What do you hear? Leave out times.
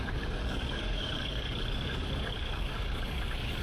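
Steady street traffic: cars driving along a city street, with an even hum.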